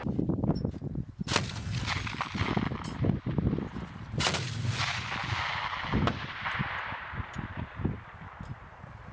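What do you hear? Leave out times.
ZU-23-2 twin 23 mm anti-aircraft autocannon firing several bursts. The sharp reports roll on and trail away in a long echo.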